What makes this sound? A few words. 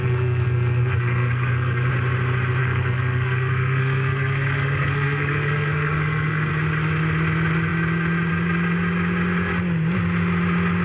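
motorcycle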